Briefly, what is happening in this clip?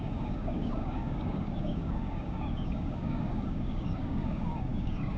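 Many birds calling at once.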